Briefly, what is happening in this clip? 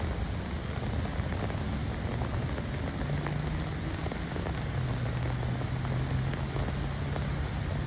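Steady rain falling on a wet paved path, an even hiss.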